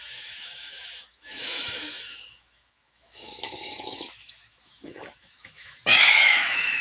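A few irregular breath-like sounds, the last one loud and noisy, with near-silent gaps between them.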